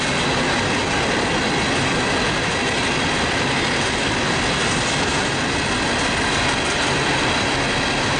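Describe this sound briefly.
Herzog ballast hopper cars of a freight train rolling past: a steady, loud rumble and clatter of steel wheels on rail, with several high squealing tones held throughout.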